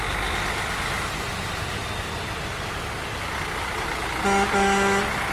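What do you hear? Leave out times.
A convoy of heavy tree-service trucks driving slowly past, engines rumbling.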